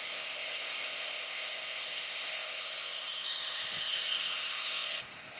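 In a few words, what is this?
power tool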